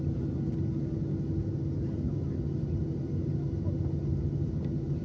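Cabin noise of a Boeing 737-800 on the ground just after landing: its CFM56 engines and the rolling airframe give a steady low rumble with a steady hum over it.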